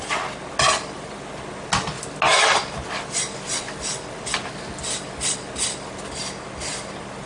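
Kitchen knife scraping along a Pacific saury and the plastic cutting board as the belly is slit open and the guts are scraped out. A few short soft scrapes come first, the loudest about two and a half seconds in, then a run of short faint strokes, about two a second.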